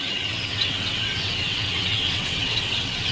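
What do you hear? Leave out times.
A huge flock of blackbirds calling all at once, a dense, continuous chatter of many short, high chirps.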